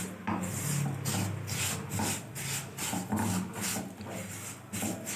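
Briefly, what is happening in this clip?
Silicone spatula stirring and scraping undissolved sugar crystals in water across a nonstick frying pan.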